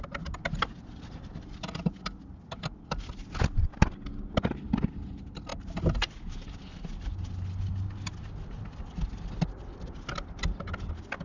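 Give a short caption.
Hand tools and metal parts clicking and clinking irregularly as an ABS pump unit is worked loose and removed from a car's engine bay.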